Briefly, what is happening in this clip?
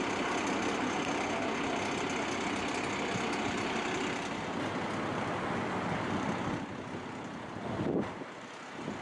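Fire engines running, including a Magirus aerial ladder truck idling with a steady engine note, under heavy wind noise on the microphone. The sound changes abruptly several times.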